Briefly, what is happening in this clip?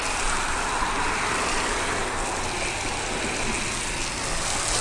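Garden-hose foam gun spraying soapy water and foam at its highest soap setting onto a car, a steady hiss.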